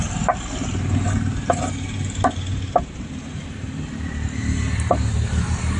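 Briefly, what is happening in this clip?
A large knife chopping catfish on a wooden cutting block: about ten sharp knocks at uneven intervals, over a steady low rumble.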